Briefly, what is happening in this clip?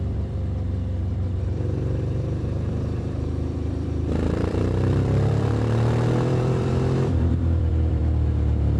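Honda NC750X's parallel-twin engine running under way.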